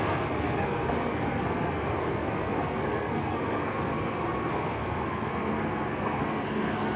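Running noise of a Tokyu 3000 series electric train fitted with a Hitachi IGBT VVVF inverter, heard from inside the passenger car: a steady, loud rumble of wheels and car body at speed. A faint low hum from the traction motors comes in about two and a half seconds in and again near the end.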